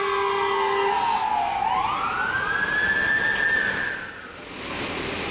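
Fire engine wailing siren as the vehicle passes: the pitch sweeps down, then back up, and fades out about four seconds in. A steady horn blast cuts off about a second in, and road and engine noise continues after the siren fades.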